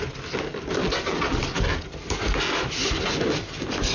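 Two inflated latex balloons being tied together by their necks: rubber rubbing against rubber and fingers in short, irregular scrapes.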